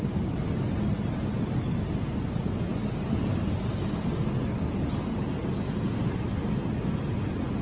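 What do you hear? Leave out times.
A New Holland tractor and the potato harvester it pulls running in the field. The first part is a mixed machinery rattle with a few sharp clicks.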